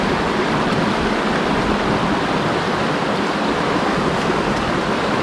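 River water rushing steadily, an even unbroken rush of current.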